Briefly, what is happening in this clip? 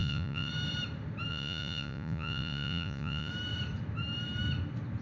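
Young peregrine falcons calling.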